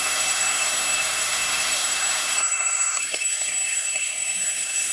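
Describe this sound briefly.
Woodworking power tools running in turn as a wooden handle blank is cut and sanded: a scroll saw, a sanding drum and a belt sander, each a steady motor whine with wood rasping on the blade or abrasive.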